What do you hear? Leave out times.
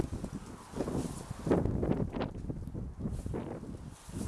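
Wind buffeting a handheld camera's microphone, with rustling and handling bumps as the camera is swung around.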